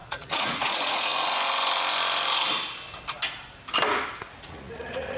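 Cordless impact driver hammering for about two seconds as it runs a 15 mm bolt down tight, with a short second burst about a second later. Metal clicks and clinks of hand tools on the bolts follow.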